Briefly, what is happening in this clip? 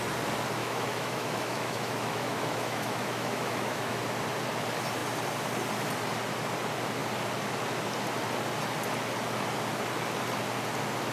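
A steady, even rushing noise like a hiss.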